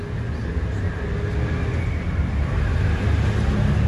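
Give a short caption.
A low, steady rumble that grows gradually louder, with no clear strikes or words.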